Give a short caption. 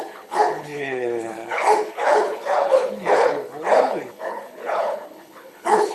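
A dog vocalizing in bursts with short pauses: short barks mixed with longer calls that bend up and down in pitch.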